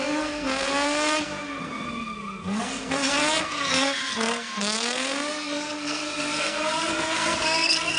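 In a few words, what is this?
drifting car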